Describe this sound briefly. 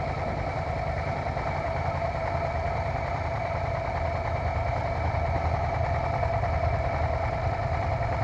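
Motorcycle engine running at town speed with wind and road noise, picked up on the bike itself.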